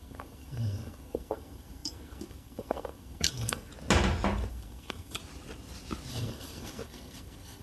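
Close-miked drinking and mouth sounds: water sipped through a straw and swallowed, with soft low gulps every second or two and one louder bump a little before halfway.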